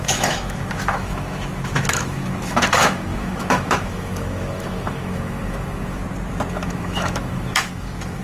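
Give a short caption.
Irregular metallic clicks and taps of a screwdriver working on screws and parts inside a Canon iR-series photocopier.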